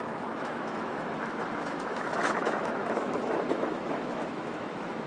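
Urban street ambience: steady traffic noise from a wide city boulevard, swelling briefly about two seconds in, with a few sharp clicks.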